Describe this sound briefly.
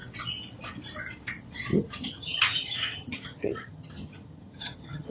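Gray langur eating grains from a plastic tray: faint, irregular clicks and crunches as the food is picked up and chewed.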